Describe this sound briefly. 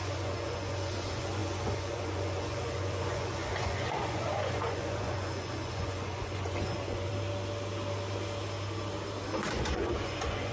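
Canister vacuum cleaner running steadily as its floor nozzle is pushed over tiles and carpet, with occasional knocks and clatters as it bumps against things.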